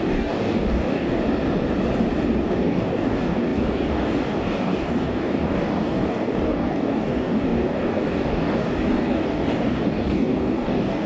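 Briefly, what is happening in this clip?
Container freight train rolling past, wagons clattering over the rails with a steady loud rumble.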